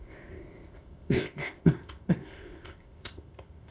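Pickle brine being sipped from a tin can, quiet at first. About one and a half seconds in, a brief laugh and a few short breathy bursts follow.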